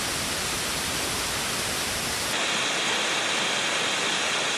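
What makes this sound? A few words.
waterfall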